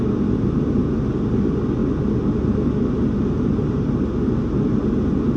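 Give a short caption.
Steady low rumble of strong wind buffeting a parked car, heard from inside the cabin.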